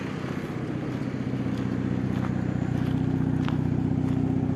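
Daihatsu Charade Classy engine idling steadily, growing gradually louder toward the rear of the car where the exhaust is.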